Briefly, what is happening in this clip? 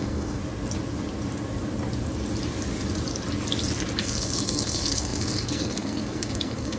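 A tortilla frying in shallow oil in a small pan.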